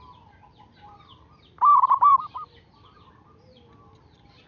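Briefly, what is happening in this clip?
Zebra dove (perkutut) singing.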